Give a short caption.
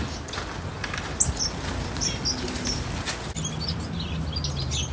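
Small cage birds in an aviary chirping and twittering: many short, high chirps and trills, with scattered sharp clicks.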